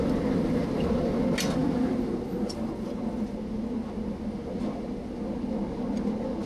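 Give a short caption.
Busy commercial kitchen at work.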